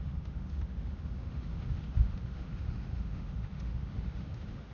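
Jeep driving on a dirt road, heard from inside the cabin as an uneven low rumble, with scattered raindrops ticking on the windshield and one louder bump about two seconds in.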